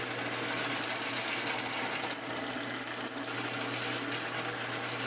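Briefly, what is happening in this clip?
Drill press running steadily with a constant low hum, its oiled twist bit cutting through a metal gas-strut bracket to drill out the bracket's top hole.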